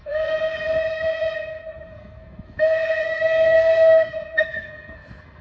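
Steam locomotive's whistle sounding two blasts, a shorter one and then a longer, louder one that cuts off sharply, over the low rumble of the train.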